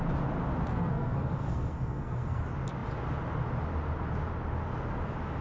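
Steady low rumble of road traffic crossing the bridge overhead, with a few faint ticks.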